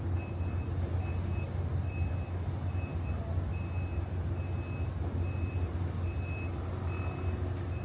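A vehicle's reversing alarm beeping steadily, a short high beep a little more than once a second, over a steady low engine hum.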